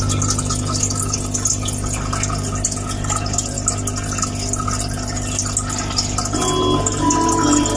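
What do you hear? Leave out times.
Aquarium water bubbling and trickling from the tank's aeration: a dense, fine crackle of bursting bubbles over a steady low hum.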